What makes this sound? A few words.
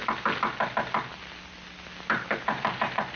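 knocking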